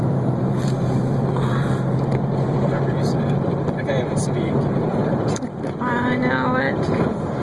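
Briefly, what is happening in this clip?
Car driving along a road, heard from inside the cabin: steady engine and tyre road noise.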